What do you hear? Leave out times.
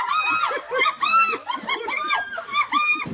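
High-pitched laughter and squeals in quick repeated bursts, each rising and falling in pitch.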